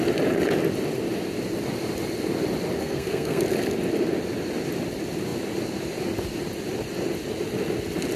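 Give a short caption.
Steady rumble of wheels rolling over asphalt, with wind buffeting the microphone.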